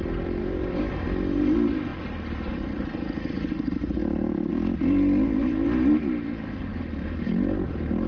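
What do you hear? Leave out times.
Kawasaki KX250XC dirt bike engine ridden hard on a motocross track, its pitch rising and falling again and again as the throttle is opened and closed.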